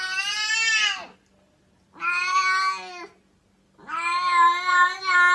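A cat meowing three long, drawn-out meows, each over a second long, the last one the longest; the meows sound like "love".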